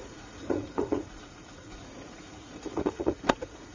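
Stainless-steel potato masher pressing cooked green peas in a kadai: irregular short taps and squishes as the masher hits the pan bottom, with a cluster of them about three seconds in and the loudest knock just after.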